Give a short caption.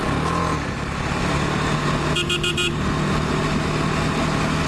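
Motorcycle engine running steadily while riding through heavy traffic.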